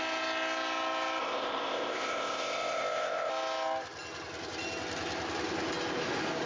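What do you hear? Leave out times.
Diesel freight locomotive's air horn blowing at a grade crossing in blasts.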